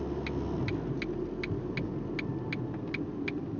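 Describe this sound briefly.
Car interior while driving: the engine and road noise run steadily.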